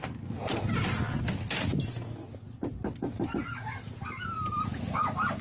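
Knuckles knocking on a front door, about five quick raps. A dog answers with a brief high call and a few short yelps.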